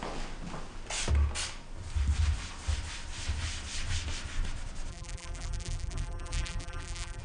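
Repeated soft rubbing and rustling strokes, with a few dull low bumps, the clearest about a second in and again near the end.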